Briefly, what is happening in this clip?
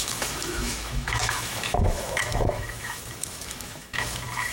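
Papers rustling and being handled close to the table microphones.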